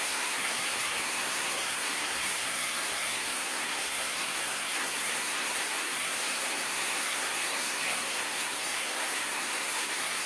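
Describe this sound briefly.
Heavy rain pouring down steadily, drops splashing into puddles on the ground as a dense, even hiss.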